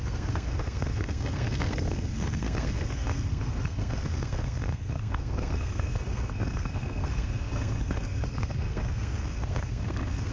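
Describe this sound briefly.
Steady, loud wind buffeting on the microphone of a Kawasaki Ninja 300 cruising at highway speed, with the motorcycle's parallel-twin engine running evenly underneath.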